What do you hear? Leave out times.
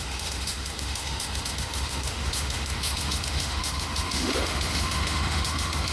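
Freight train passing close by.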